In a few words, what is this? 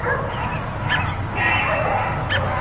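dog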